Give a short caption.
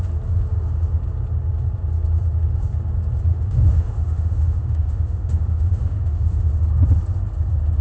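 City bus heard from inside while driving: a steady low engine and road rumble with a faint whine over it, and a couple of small knocks from the body.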